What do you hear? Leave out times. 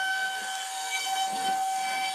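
CNC router spindle carving grooves into a wooden door panel.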